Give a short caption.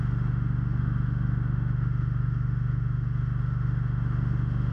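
Fire brush truck's engine-driven pump running steadily: a loud, even engine drone at constant speed while it pumps water.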